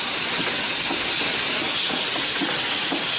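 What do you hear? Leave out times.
Automated production machinery running.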